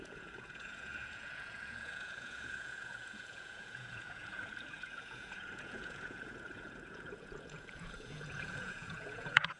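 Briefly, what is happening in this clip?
Underwater ambience picked up through a dive camera's housing: a steady muffled hiss with a constant high-pitched tone.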